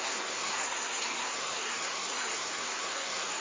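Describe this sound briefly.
Monsoon rain falling steadily on garden plants and a tiled yard.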